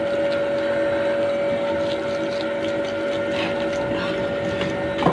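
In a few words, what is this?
hum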